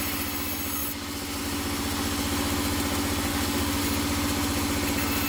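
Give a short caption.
A sawmill band saw running steadily with a loud machine drone as teak boards are pushed through the blade.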